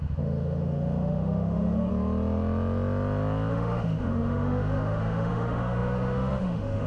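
Yamaha R7's parallel-twin engine breathing through a Yoshimura AT2 full exhaust system, accelerating under load: the note climbs steadily, drops at an upshift about three and a half seconds in, climbs again, and steps down at another gear change near the end.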